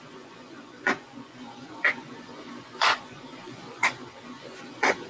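A person doing jumping jacks: a short, sharp sound with each jump, evenly spaced about once a second, with near silence between.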